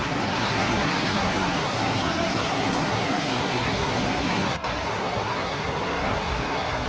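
Steady rushing of whitewater rapids on the Spokane River, an even hiss with a momentary break about four and a half seconds in.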